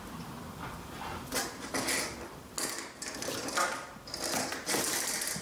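A cat playing at a cardboard scratcher toy with a plastic ball track: irregular scraping and rustling, with sharp clicks about two and a half and three and a half seconds in and a longer rasping scrape near the end.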